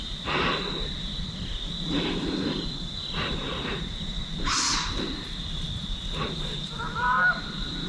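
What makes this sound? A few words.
breathing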